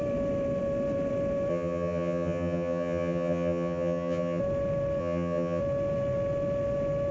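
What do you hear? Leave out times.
Long-range 7-inch FPV quadcopter's motors and propellers whining at a steady cruise pitch, heard from a GoPro riding on the drone, over a steady low rush.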